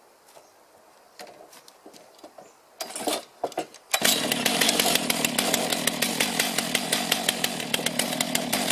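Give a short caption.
Stihl MS 661 two-stroke chainsaw with a 36-inch bar, mounted in an Alaskan chainsaw mill.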